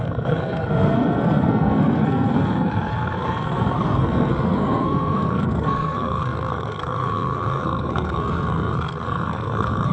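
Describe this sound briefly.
Wind buffeting the microphone of a balloon-borne 360 camera payload in flight.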